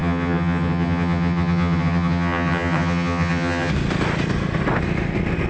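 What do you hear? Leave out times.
Motorcycle engine running steadily while riding, with wind buffeting the microphone.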